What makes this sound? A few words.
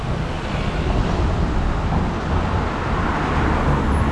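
traffic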